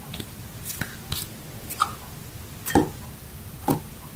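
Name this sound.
slime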